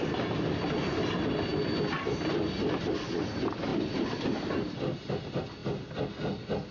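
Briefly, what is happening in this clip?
Essex Terminal Railway No. 9 steam locomotive working hard.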